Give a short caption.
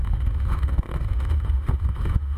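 Mountain bike rattling and clattering over a rocky dirt trail, heard from a camera mounted on the bike, with a steady low rumble of wind buffeting the microphone. Small knocks come thick and fast throughout.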